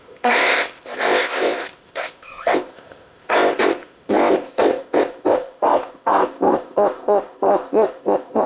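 Fake fart noises: two long drawn-out blasts, then a quick string of short ones at about three to four a second.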